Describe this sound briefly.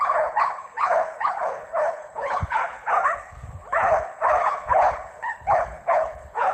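Hunting dogs barking steadily and rapidly at a bear they have treed, the sustained bay that marks game held up a tree.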